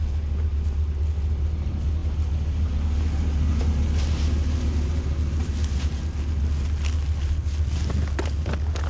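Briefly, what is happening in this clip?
Steady low engine drone.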